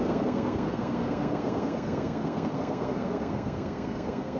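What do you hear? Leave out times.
Aprilia Tuono V4 1100 motorcycle under way at road speed: a steady rush of wind with the V4 engine running underneath.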